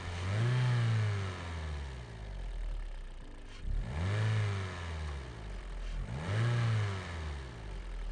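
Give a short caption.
Toyota Corolla Verso 1.6 petrol engine under steady throttle.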